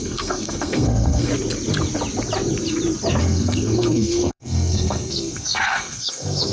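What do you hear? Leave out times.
Free-range chickens clucking and chirping in a farmyard.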